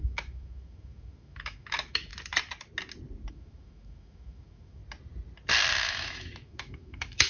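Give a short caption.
Die-cast toy cars being handled: many short clicks and taps of small metal and plastic parts being picked up and set down.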